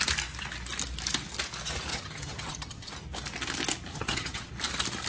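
Aluminium foil crinkling in irregular crackles as hands unwrap it from around a tamal.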